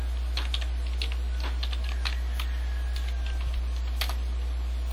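Typing on a computer keyboard: scattered, irregular keystroke clicks. A steady low hum runs underneath.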